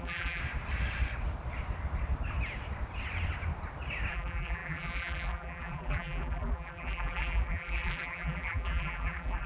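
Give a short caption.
Wind rumbling on the microphone, with many short bird calls scattered throughout.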